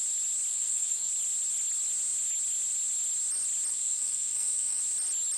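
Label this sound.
whine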